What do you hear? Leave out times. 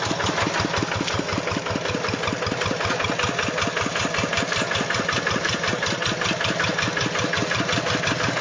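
Single-cylinder Kubota RD85Di2S diesel engine of a Quick G1000 two-wheel hand tractor running steadily with a fast, even chug as the tractor drives on its cage wheels.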